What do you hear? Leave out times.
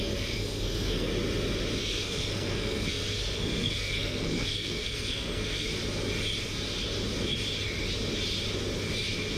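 Electric air-moving machine running steadily, with a constant motor hum and a loud rush of air through a ribbed hose.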